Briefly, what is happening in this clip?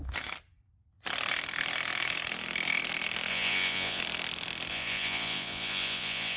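Cordless impact wrench hammering steadily on the pinion nut of a Nissan 300ZX rear differential, tightening it to set the pinion bearing preload.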